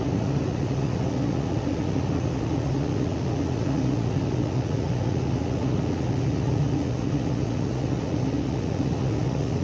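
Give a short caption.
Steady low drone of shipboard diesel machinery running.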